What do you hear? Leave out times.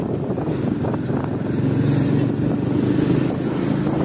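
Motorcycle engine running at riding speed, heard from the pillion seat: a low hum that swells and fades a few times over a steady rush of road noise.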